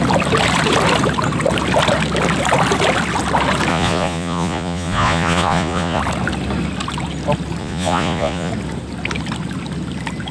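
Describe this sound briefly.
Water splashing and dripping, in irregular swishes, as a wet fishing net is hauled hand over hand out of a shallow river.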